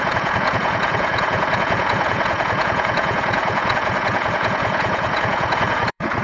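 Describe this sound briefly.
Vintage stationary engines running steadily, a fast even beat of firing strokes.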